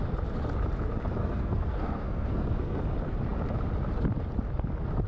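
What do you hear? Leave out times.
Wind buffeting the microphone of a mountain bike's camera while riding a dirt trail, over the rumble of tyres rolling on dirt, with scattered short knocks and rattles from bumps.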